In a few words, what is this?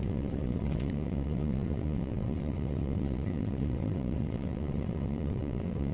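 airliner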